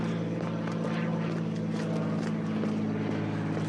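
A vehicle engine running steadily at idle, a constant low hum, with a few faint knocks from handling.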